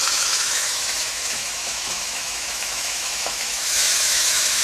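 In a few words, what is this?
frying food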